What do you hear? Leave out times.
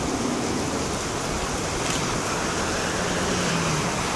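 Heavy rain falling on wet pavement, a steady hiss.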